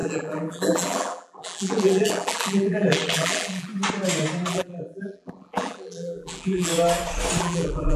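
Metal clinking and clattering from fitting a wall-mounted split air conditioner and a curtain rail, with a voice going on over it. A low hum comes in near the end.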